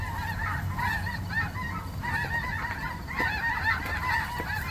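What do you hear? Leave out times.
Large flock of snow geese flying over, many birds calling at once in a continuous chorus of overlapping high honks.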